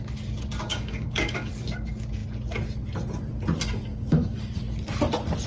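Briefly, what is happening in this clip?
Scattered faint metallic clicks and scrapes of pliers working the pad-retaining clip on a Porsche 993 rear brake caliper, over a steady low hum.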